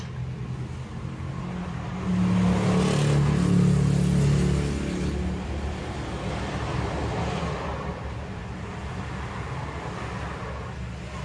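A passing road vehicle over a steady low rumble: the engine noise swells to its loudest about three and a half seconds in, then fades back.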